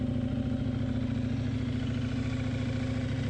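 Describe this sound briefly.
KTM 890 Duke R's parallel-twin engine idling steadily, with no revving.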